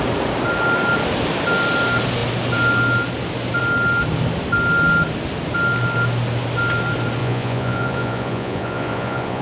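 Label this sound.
backup alarm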